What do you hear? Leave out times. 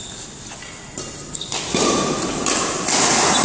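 Badminton rally.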